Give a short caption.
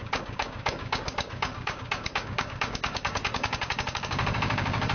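Changfa S195M single-cylinder diesel engine running just after a hand-crank cold start at −17 °C. It fires in loud separate knocks that quicken as it warms.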